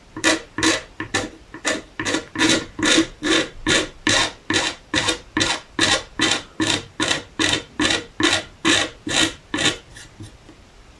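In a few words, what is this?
razor blade scraper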